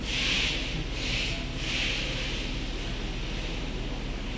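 Automatic A/C recovery-and-recharge station charging refrigerant into the car's system: a steady low hum, with three short hisses about a second apart near the start.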